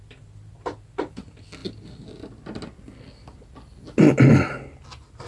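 A few faint, sharp clicks, like handling and button presses on bench test equipment, then a louder, short burst of rustling or handling noise about three and a half seconds in.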